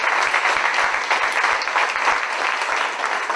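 Congregation applauding: loud, dense and steady clapping from many hands.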